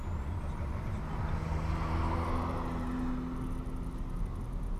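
Fiat Toro 1.8 Flex pickup under way, heard from inside the cabin: the engine running steadily with a low road and tyre rumble.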